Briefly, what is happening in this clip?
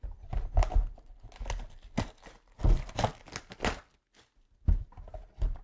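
Trading-card blaster box and its wrapped packs being torn open and handled: tearing and crinkling rustles broken by several sharp knocks. It starts after a brief silence.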